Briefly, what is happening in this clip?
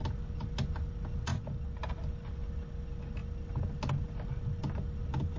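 Small, irregular clicks and taps of wires and terminal hardware being handled at a boat's DC switch panel as the wiring is connected.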